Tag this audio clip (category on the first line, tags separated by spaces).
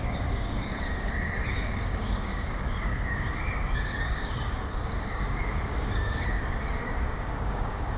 Soundscapes > Nature
natural-soundscape soundscape nature field-recording raspberry-pi phenological-recording meadow alice-holt-forest